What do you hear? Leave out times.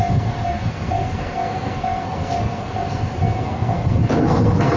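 An Ohmi Railway electric train runs into the station beside a stopped train and slows to a halt.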